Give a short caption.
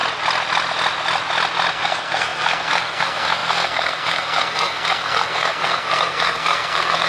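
Ford 8210 tractor's six-cylinder diesel engine working hard under load while pulling a plough through the soil, a steady rapid exhaust pulse that grows louder as the tractor comes close.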